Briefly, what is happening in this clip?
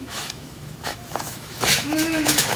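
Pages of a hardcover picture book being turned and pressed flat by hand: a series of short paper rustles and swishes.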